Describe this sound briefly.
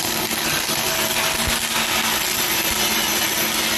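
Flux-cored arc welding on carbon steel: the arc gives a steady crackling hiss while the bead is laid.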